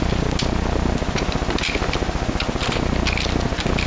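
A few light plastic clicks as a K'nex model is handled and turned in the hands, over a faint low hum.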